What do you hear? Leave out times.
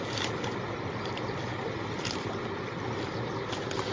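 Shallow stream running over stones.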